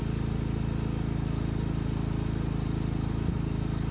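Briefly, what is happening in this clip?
Generac MegaForce 6500 portable generator's engine running steadily under an electrical load. Its output reads about 55 Hz, so the engine is turning a little below its governed speed.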